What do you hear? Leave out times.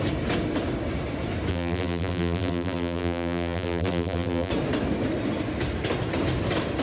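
Empty railway tank cars of a freight train rolling past close by: a steady rumble of steel wheels on rail, with a constant clatter of clicks as the wheels pass over the rail joints.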